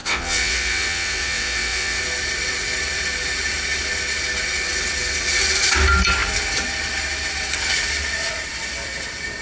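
JET 12-inch bandsaw starting up and running steadily with a whine. About five and a half seconds in, a sharp loud crack, then a smaller one, as the blade grabs the unclamped rounded wooden plaque and yanks it down toward the table; the saw keeps running after it.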